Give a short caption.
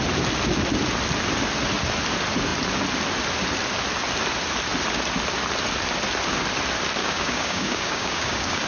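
Steady rain falling through a forest, with three low rolls of thunder.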